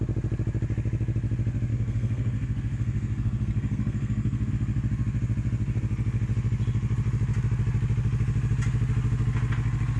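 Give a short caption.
CFMoto NK400 parallel-twin engine idling steadily through an aftermarket Akrapovic twin-pipe slip-on exhaust.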